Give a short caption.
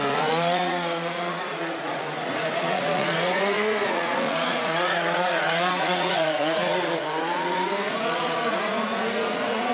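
Several 1:5-scale RC racing cars' small two-stroke petrol engines racing together, each revving up and down through the corners so their whining pitches rise, fall and overlap.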